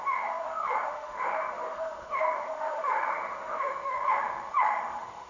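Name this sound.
hound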